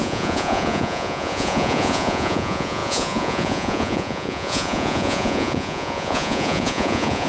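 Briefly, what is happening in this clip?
Diesel-hauled passenger train passing close by.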